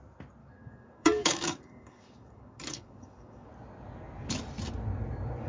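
Enamelled steel pot clanking against a ceramic bathtub as it is set down, a quick cluster of knocks about a second in. A couple of lighter knocks follow, then a steady rushing noise that cuts off suddenly near the end.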